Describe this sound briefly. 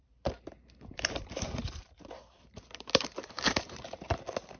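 Plastic shrink wrap being slit and torn off a cardboard trading-card box.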